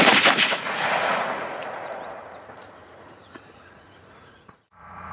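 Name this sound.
rifle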